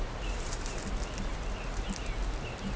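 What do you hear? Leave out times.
Outdoor ambience with small birds chirping faintly now and then over a low steady rumble.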